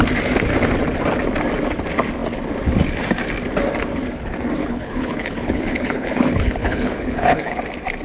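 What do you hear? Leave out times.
Mountain bike riding singletrack: tyres rolling over dirt and roots, with the bike rattling and clicking over bumps and wind rumbling on the microphone.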